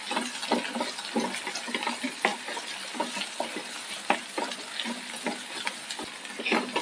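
Shallots, curry leaves and chillies frying in hot coconut oil in a non-stick kadai, with a steady sizzle. A wooden spatula stirs them, making many short clicks and knocks against the pan.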